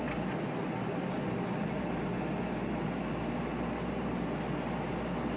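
JCB backhoe loader's diesel engine running steadily under load while the backhoe arm digs into a soil heap.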